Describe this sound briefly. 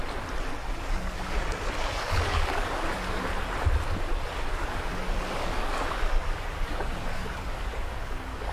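Small waves washing up the sand at the water's edge.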